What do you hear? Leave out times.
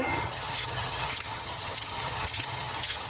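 Shrimp and edamame sizzling in a hot frying pan.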